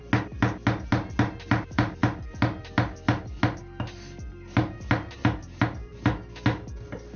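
Chef's knife slicing a carrot into rounds on a bamboo cutting board: steady knocks of the blade on the wood, about three a second, with a short break about three and a half seconds in before the slicing resumes.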